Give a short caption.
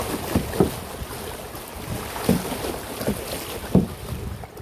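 Shallow river rapids rushing and splashing around a plastic kayak, with a few brief louder splashes.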